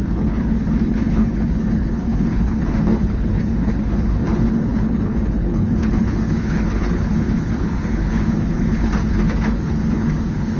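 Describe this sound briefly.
A vehicle driving on a dirt road: the engine runs with a steady rumble of tyres over dirt and gravel.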